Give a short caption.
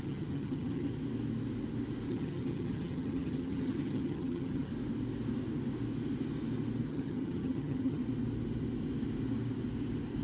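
Boeing 777-9's GE9X turbofan engines idling with a steady, unbroken rumble.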